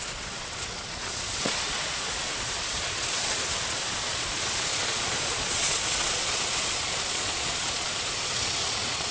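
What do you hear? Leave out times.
Whole duck roasting on a spit over glowing charcoal, the coals and basting sauce crackling and sizzling.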